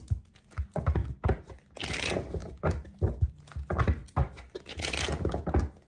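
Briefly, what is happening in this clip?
A tarot deck being shuffled by hand: a string of sharp taps and knocks, with two short rustling bursts of cards sliding together.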